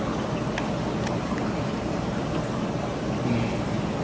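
Steady noise of running reef-aquarium equipment, pumps and water moving through the filtration, with a low hum and a couple of faint clicks.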